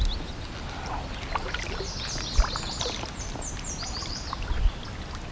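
Kayak paddling on calm water: the paddle dips and drips, with wind buffeting the microphone at the start and one sharp knock about two and a half seconds in. A small bird sings a quick series of high, falling notes in the middle.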